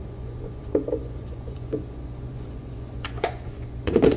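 Dry dog kibble rattling in a plastic scoop dug into a plastic storage bin, a few light scattered clicks, then a cluster of clicks as the bin's lid is pressed shut near the end.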